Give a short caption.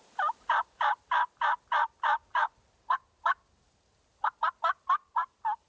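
Wild turkey yelping.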